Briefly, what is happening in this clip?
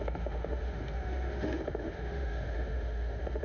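Muffled, steady low rumble of water rushing past an underwater camera housing as it is towed behind a boat, with the tow boat's motor droning through the water.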